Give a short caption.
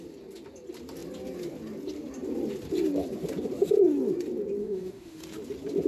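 Several male Rafeño pigeons cooing without pause, their low coos overlapping.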